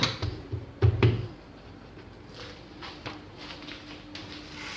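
Two dull thumps about a second apart as the rolled keema paratha is handled on a plastic rolling mat, then faint light knocks and rustles while it is lifted and carried to the tawa.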